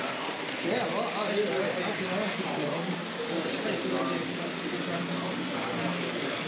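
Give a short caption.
Crowd chatter: many people talking at once in a busy hall.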